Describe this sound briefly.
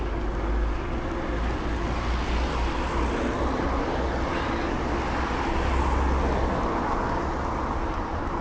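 Mountain bike rolling through town.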